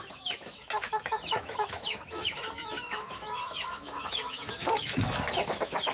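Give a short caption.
A flock of chickens clucking and calling, many short calls overlapping.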